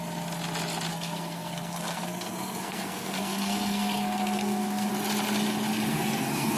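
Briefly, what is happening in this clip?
Diesel engine of an Ajax self-loading concrete mixer running steadily under hydraulic load.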